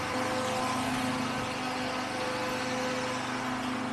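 A motor engine idling, a steady hum at a constant pitch.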